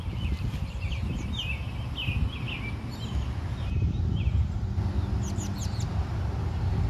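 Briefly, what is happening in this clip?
Birds chirping outdoors in short, repeated calls.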